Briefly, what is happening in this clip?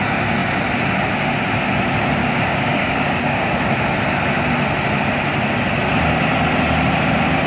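A heavy vehicle engine running.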